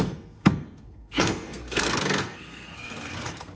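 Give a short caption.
Hand tools and metal parts knocking and clanking as seat-mount bolts are worked loose on a UTV frame.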